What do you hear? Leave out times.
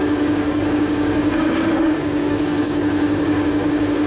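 Weiler Matador lathe running at 200 rpm while a 13 mm twist drill is fed by hand from the tailstock into the workpiece: a steady hum under the noise of the cut.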